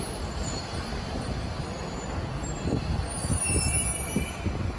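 Tobu 70000-series electric commuter train at the platform: a steady low rumble and hum, with a few dull knocks in the second half.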